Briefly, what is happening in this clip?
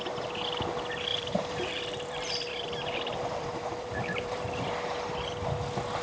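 African elephants wading and drinking in shallow water, with water sloshing and splashing around their legs and trunks, over a steady faint electrical hum.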